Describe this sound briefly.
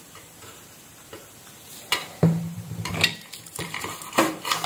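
Metal blade scraping and scratching on a printed circuit board, clearing a damaged copper track ready for repair.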